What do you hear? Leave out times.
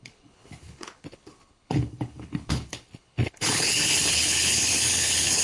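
Electric mini chopper motor grinding ladyfinger biscuits into fine crumbs, running in three long bursts with two short breaks. A few light clicks of the bowl and lid come first.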